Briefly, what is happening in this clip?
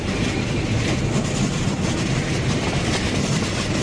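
Bangladesh Railway passenger train running at speed, heard from the open door of a moving coach: a steady loud rumble and clatter of the coaches' wheels on the track.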